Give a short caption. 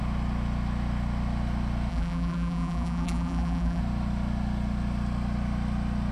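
An engine running steadily with an even low drone that does not change.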